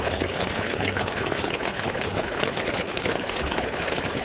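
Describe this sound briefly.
Heavy rain falling steadily: a dense hiss of countless drops hitting wet gravel and leaves.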